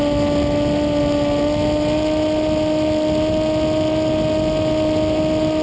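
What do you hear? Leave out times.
Electric motor and propeller of a depron flying wing heard from onboard over wind rush.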